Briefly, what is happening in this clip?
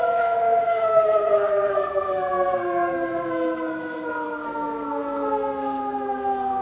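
Outdoor warning sirens.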